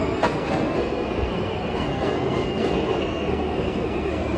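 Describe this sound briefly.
New York City subway train running through a station.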